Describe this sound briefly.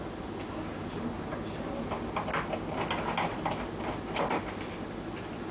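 T10 Torx screwdriver working screws out of a Bang & Olufsen BeoSound Century's plastic casing: scattered light clicks and ticks. A few sharper plastic knocks come as parts are handled.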